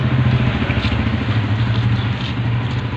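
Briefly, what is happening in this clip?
Kitten growling low and without a break as it eats, the possessive growl of a hungry stray guarding its food, with a few sharp clicks of dry kibble being crunched.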